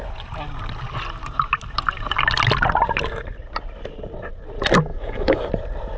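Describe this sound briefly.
Water sloshing and gurgling around a camera dipped in and out at the surface of a shallow sea pool, with a muffled underwater rumble.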